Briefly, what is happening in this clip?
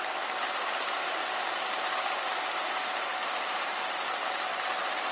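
Excavator-driven Dragflow slurry pump starting up.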